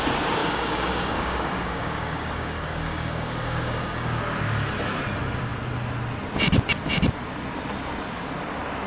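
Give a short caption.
Street ambience: steady traffic noise with a low engine hum.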